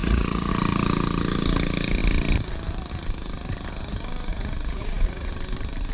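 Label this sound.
engine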